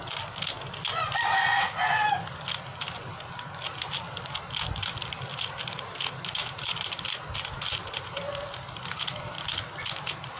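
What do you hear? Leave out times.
A plastic 3x3 Rubik's cube being turned fast by hand: a quick, irregular run of clicks and clacks as the layers snap round.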